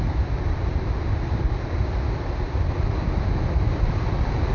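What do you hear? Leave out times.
Ocean surf breaking and washing in over a shallow beach around a rock, a steady rushing noise with a heavy low rumble of wind buffeting the microphone.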